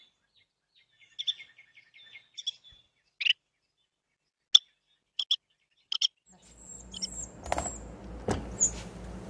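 Carolina wren giving short, sharp high calls and a brief rapid chattering run, heard through a security camera's microphone. Near the end the background hiss rises and there are a couple of sharp knocks.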